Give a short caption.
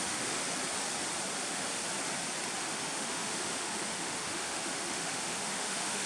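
Floodwater of the Koshi River at danger level rushing and churning past the barrage, a steady, even rush of water.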